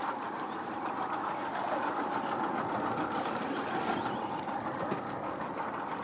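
Yamaha 70 outboard motor running steadily, with the boat manoeuvring to back up on a hooked fish.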